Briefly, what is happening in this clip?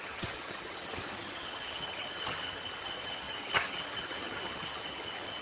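Irregular sharp knocks of stones struck on oil palm nuts as chimpanzees crack them.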